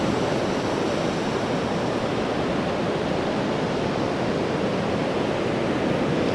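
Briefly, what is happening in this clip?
Steady wash of sea surf breaking on a sandy beach, an even, unbroken rush.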